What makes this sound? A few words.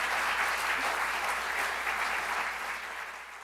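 applause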